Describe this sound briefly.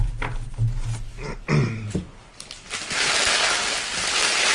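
Handling noises and light clicks.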